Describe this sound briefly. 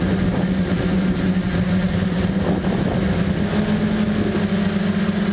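Quadcopter motors and propellers buzzing steadily, heard up close from the camera riding on the drone.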